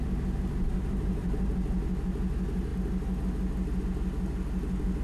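Supercharged 5.4-litre Ford Lightning V8 in a 1958 Ford F100 panel truck idling steadily through its stainless Magnaflow exhaust: a deep, even note with no revving.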